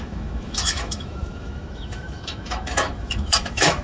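Clicks and clacks of metal on metal as a platform piece is hooked and locked onto an aluminium folding ladder, a few separate knocks with the loudest a little before the end.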